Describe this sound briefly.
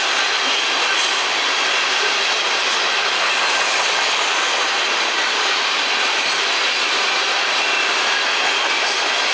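Covered hopper cars of a CSX freight sand train rolling past.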